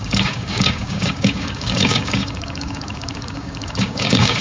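Model railway wagons rolling slowly along the track, their small metal wheels and couplers clicking and rattling in irregular clusters, with the loudest clatter near the end.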